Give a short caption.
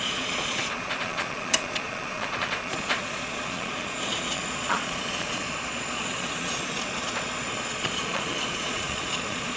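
Tiny electric motor and gears of a 1:76-scale radio-controlled model truck whirring as it drives.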